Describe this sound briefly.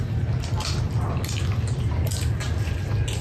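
People chewing and biting pizza: irregular wet mouth clicks and smacks, over a steady low hum.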